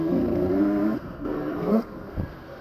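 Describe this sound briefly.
Honda CR125 two-stroke motocross engine revving hard in several bursts, its pitch rising with each burst, easing back to a lower, rougher running between them.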